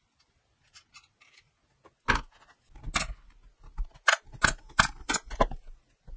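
A run of sharp clicks and wooden knocks starting about two seconds in: small wooden chair parts and a pneumatic brad nailer being handled on a plywood workbench.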